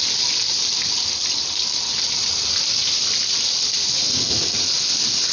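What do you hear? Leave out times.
Car wash water jets spraying in a steady, high hiss.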